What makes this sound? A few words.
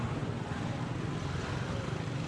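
traffic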